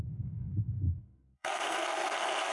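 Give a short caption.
A burst of loud video static.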